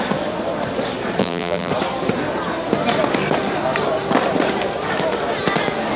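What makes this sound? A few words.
horse hooves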